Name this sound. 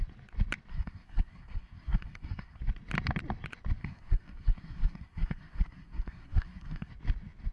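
footsteps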